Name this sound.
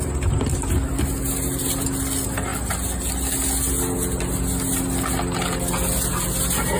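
dog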